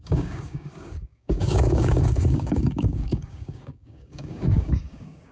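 Hands rummaging through a bin of loose foam Nerf darts: a dense rustling and scraping with scattered clicks, loudest in the middle, after a sharp knock near the start.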